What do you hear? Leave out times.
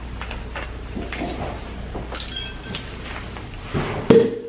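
Hands handling a drink bottle and glassware, with several sharp clicks and clinks.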